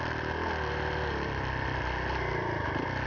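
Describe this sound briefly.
Off-road vehicle's engine running under way, its pitch rising and falling over and over as the throttle is opened and eased.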